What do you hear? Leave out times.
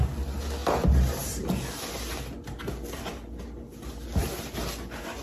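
Handling sounds of a fabric-covered drone carrying case on a table: several short knocks and thumps as it is moved and its flap opened.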